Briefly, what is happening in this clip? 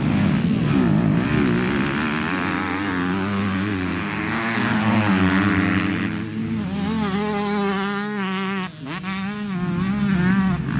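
Several dirt bikes racing, their engines revving up and dropping back over and over through gear changes as the bikes pass.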